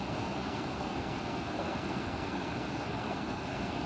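Floodwater rushing and churning through the openings of a concrete sluice gate: a loud, steady rush of turbulent water.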